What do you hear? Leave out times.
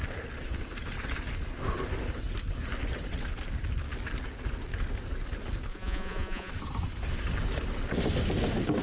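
Mountain bike descending a dirt bike-park flow trail, heard through a rider-mounted action camera: steady wind rumble on the microphone with tyre and bike rattle.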